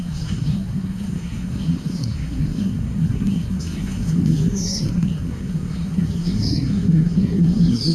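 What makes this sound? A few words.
crow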